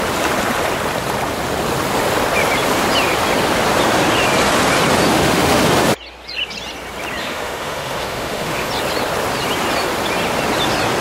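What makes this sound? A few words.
ocean surf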